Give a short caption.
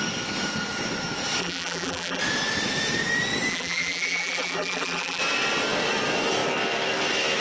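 Airbus A321 jet engines spooling up.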